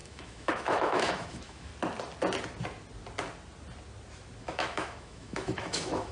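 Irregular knocks and scuffling from two cats tussling on a carpeted cat tree: about eight short thumps and rubs at uneven intervals, the longest a scrape about half a second in.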